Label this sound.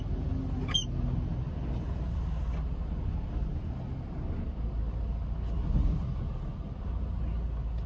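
truck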